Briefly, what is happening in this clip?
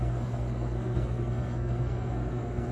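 Steady low mechanical hum with an even background noise, unchanging throughout.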